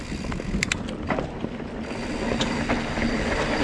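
Mountain bike rolling down a dirt trail: knobby tyres on packed dirt and roots make a steady rumble, with a few sharp clicks and knocks from the bike in the first half. It grows louder as the bike picks up speed.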